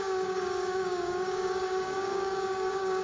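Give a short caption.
QAV250 racing quadcopter's brushless motors and propellers whining at a steady pitch that wavers slightly with throttle.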